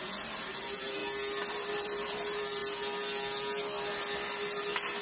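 Handheld electric fabric shaver (lint remover) switched on, its small motor running with a steady one-pitch hum.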